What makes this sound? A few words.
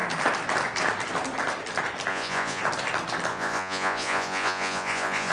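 applause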